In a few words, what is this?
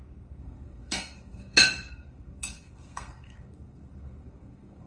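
spatula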